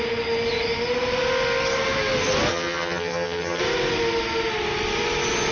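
ZMR250 FPV racing quadcopter's four T-Motor 1806 2300Kv brushless motors and 5-inch props whining, heard through the onboard camera with rushing wind over the microphone. The pitch holds steady at first. Around two and a half seconds in, the motors' tones split apart and weave as the quad banks and dives.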